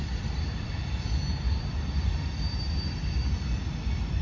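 Train rolling across a railway overpass: a steady low rumble with a thin, high wheel squeal over it.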